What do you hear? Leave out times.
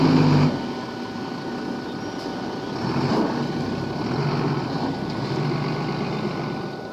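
Refrigerated box truck manoeuvring, its diesel engine running.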